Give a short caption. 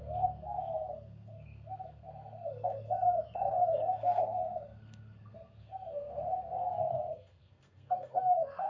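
Spotted doves cooing over and over in short phrases, one after another with only brief gaps.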